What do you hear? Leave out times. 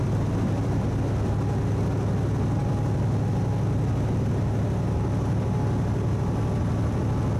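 Semi truck's diesel engine and road noise heard from inside the cab while it cruises at highway speed: a steady, loud low drone.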